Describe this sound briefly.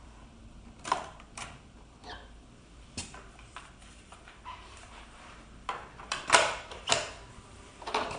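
Marantz CP430 portable cassette deck's transport being operated: a series of sharp mechanical clicks and clacks as the cassette door springs open and is snapped shut and the transport keys are pressed.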